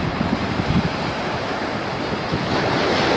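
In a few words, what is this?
ocean surf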